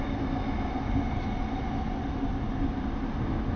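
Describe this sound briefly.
Running sound inside a JR East E231-series motor car with its Mitsubishi IGBT inverter: a steady rumble of wheels on rail and traction motors, with several faint steady whining tones.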